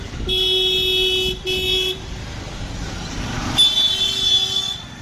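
Vehicle horns honking in street traffic: a second-long blast, a short one, then another second-long blast near the end, over a steady rumble of engines.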